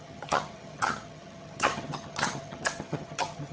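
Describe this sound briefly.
Slime being kneaded, squeezed and pulled apart by hand on a tabletop: irregular wet pops and clicks as trapped air bursts.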